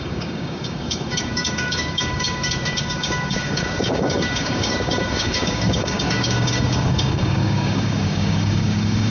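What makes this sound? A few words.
crossing bell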